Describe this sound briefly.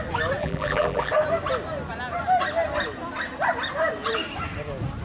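Dogs barking and yipping repeatedly, mixed with people's voices.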